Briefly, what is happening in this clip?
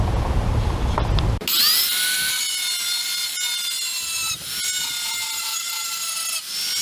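Angle grinder with a cutoff wheel cutting into the edge of a steel circular saw blade, a high whine that wavers in pitch as the wheel bites.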